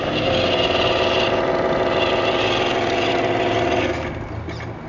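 Tamiya Hilux High-Lift radio-controlled truck driving past, its drive running with a steady engine-like hum and a higher whine over it, fading about four seconds in.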